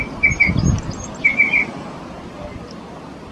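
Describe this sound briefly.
Small birds chirping in short, spaced notes.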